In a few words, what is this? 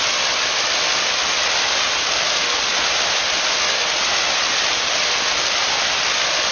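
electric arc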